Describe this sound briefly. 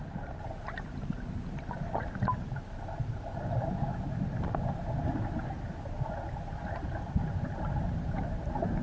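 Underwater ambience picked up by a submerged camera: a faint steady hum with low uneven water movement and scattered faint clicks.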